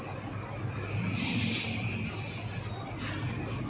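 A steady, high-pitched insect trill, like a cricket's, running unbroken over a low background hum.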